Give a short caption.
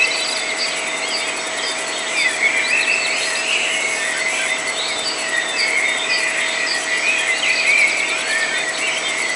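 Dawn chorus of many songbirds singing at once at a distance: a dense, unbroken tangle of short chirps and quick whistled sweeps.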